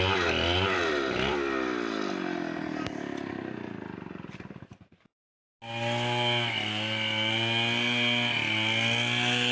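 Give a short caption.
Chainsaw cutting into a felled palm trunk, its engine pitch rising and dipping over and over as the chain bites and frees.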